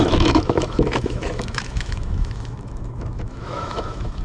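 Magnet-fishing rope and a rusted metal piece on the magnet scraping and knocking against the concrete edge of a bridge as it is hauled up, with a couple of sharp knocks about a second in.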